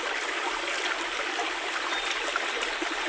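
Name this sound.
stream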